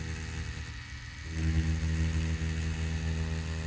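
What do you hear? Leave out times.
FK Irons Spectra Flux rotary tattoo machine running with a steady motor hum as its liner needle works ink into orange peel.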